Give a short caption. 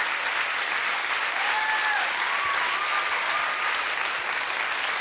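Large lecture-hall audience giving a sustained standing ovation.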